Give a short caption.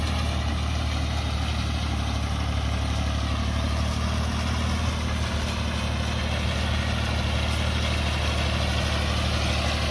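Al-Ghazi tractor's diesel engine running steadily under load as it drives a front-mounted reaper binder cutting standing wheat.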